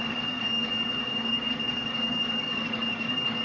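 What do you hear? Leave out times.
Metal lathe boring a hole with a long-overhung boring bar, which gives off a steady high-pitched squeaking: chatter from the bar's long stick-out.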